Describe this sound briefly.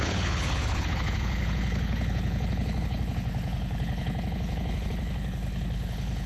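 Harley-Davidson Street Glide's Milwaukee-Eight 114 V-twin running through a Kesstech exhaust, a steady low rumble at low revs.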